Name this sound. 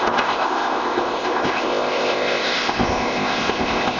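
train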